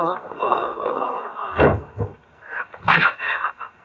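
A man's drawn-out, wavering moan as the stabbed victim dies, followed by a few sharp, gasping breaths.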